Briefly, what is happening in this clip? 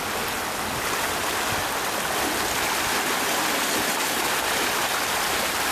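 Waves and churning water with boats passing through rough surf.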